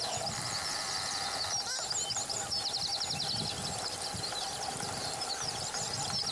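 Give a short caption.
Birds calling across the mudflat: many short high chirps, with two rapid trills of quickly repeated notes.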